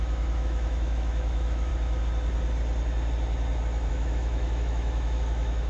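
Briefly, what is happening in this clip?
Kenworth semi truck's diesel engine running steadily under light load, heard from inside the cab as the truck pulls slowly along.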